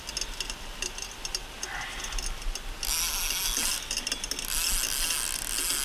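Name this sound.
winding gear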